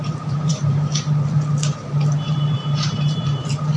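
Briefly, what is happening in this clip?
Close-up eating sounds: wet chewing and lip smacks, with fingers mixing rice by hand, as many short scattered clicks. Under them runs a steady low hum.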